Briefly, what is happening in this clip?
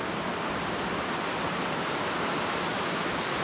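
Rushing water of river rapids, a steady even noise with no break.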